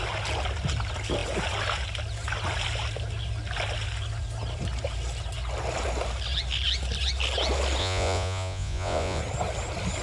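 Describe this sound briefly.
Elephants wading and drinking at a waterhole: water sloshing and splashing around their legs.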